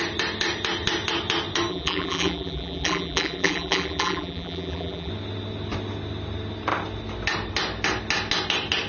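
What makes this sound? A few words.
hammer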